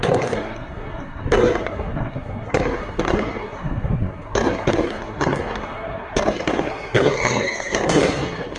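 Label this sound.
fireworks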